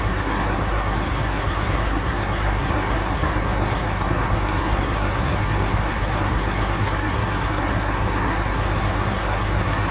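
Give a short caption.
Diesel engine of a Mercedes-Benz 8x6 dump truck running steadily, driving the hydraulic hoist as the tipper body rises.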